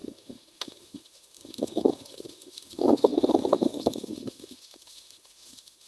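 Doughnut dough frying in hot oil in a pot over a wood fire: uneven bursts of low bubbling and gurgling over a faint steady sizzle. The longest, loudest burst comes about two and a half to four and a half seconds in.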